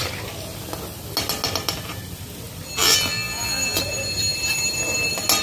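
A quick run of about five metallic clinks as the steel slotted spoon knocks against the crisp-fried lentil fritters and the steel kadai. About two and a half seconds in, a steady sizzle of hot frying oil starts, with a couple more clinks near the end.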